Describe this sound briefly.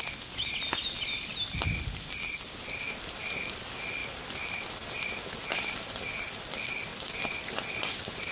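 Crickets and other night insects chirping.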